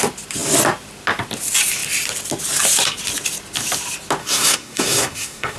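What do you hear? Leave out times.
Stiff cardstock being folded by hand and its creases rubbed down, the card sliding and scraping on the work mat in a run of irregular rubbing strokes.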